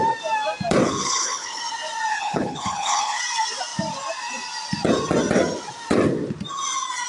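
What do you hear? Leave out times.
Fireworks display going off: many irregular bangs and pops in quick succession, mixed with whistles that fall in pitch.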